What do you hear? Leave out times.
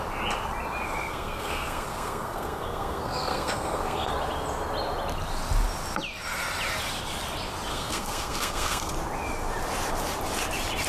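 Large knife slicing smoked beef tongue on a wooden cutting board, with faint cutting ticks, over steady outdoor background noise and birds chirping.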